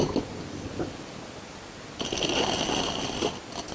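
A squeegee set down among utensils in a plastic storage drawer with a short knock, then a faint rustle about two seconds later.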